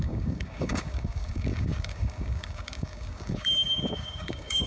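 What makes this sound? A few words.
bicycle bell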